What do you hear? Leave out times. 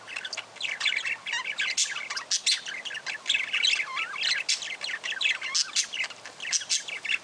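Budgerigars chattering: a dense, busy run of short sharp chirps and squawks.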